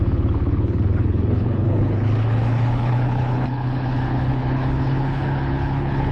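ATV engine running steadily under way, heard from on board the quad, its pitch rising slightly about a second in and then holding.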